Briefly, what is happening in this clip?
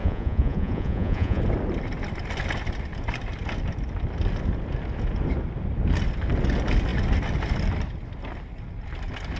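Mountain bike riding fast down a dirt forest trail, heard from a helmet camera: a steady rush of wind and tyre rumble over dirt and leaves, broken by frequent rattles and knocks from the bike over bumps and roots.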